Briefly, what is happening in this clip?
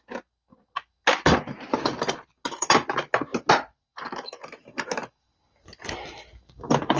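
Clear plastic organizer cases of screws and other small hardware being handled and set down: a string of hard plastic clicks, knocks and rattles, with a couple of short pauses.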